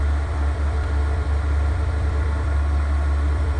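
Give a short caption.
Broom-handle rounding machine running with a loud, steady motor hum as a wooden handle passes through its rubber feed rollers and cutter heads.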